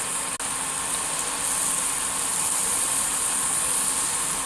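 Golgappa puris deep-frying in very hot oil in a kadhai: a steady sizzling hiss, with a momentary dropout about half a second in.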